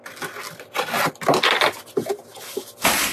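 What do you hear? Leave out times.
A cardboard box being opened by hand: packing tape slit with a box cutter and the flaps scraped and pulled open, a run of irregular scrapes and rustles.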